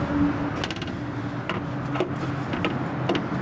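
A few light clicks and taps of a boat's rear deck hatch lid and its fittings being handled and shut, over a steady background hum.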